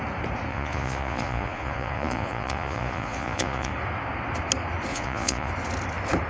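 Small metallic clicks and scrapes, one every second or so, from a metal tool worked inside the end of a metal awning pole to widen the hole for its spring button clip, over a steady background hiss.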